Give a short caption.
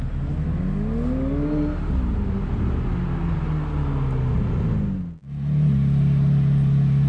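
Several short clips of performance car engines revving and accelerating, their pitch sweeping up and down, each clip cut off abruptly. In one a red Ferrari 458 Italia, a mid-engined V8, accelerates away with a steadily rising engine note.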